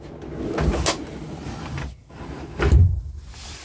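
Plywood drawer being pushed into a cabinet on metal ball-bearing drawer slides: a sliding rattle with a knock about a second in and a heavier knock near three seconds, as the drawer fails to go in properly.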